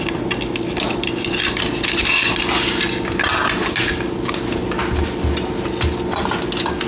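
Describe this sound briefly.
Scattered clicks and knocks of a plastic analog timer housing, its wires and a screwdriver being handled and set down on a tabletop, over a steady low hum.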